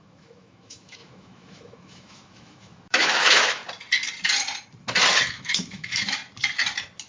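Ice cubes dropped by hand into stemmed glasses, clattering and clinking against the glass in several loud bursts starting about two and a half seconds in.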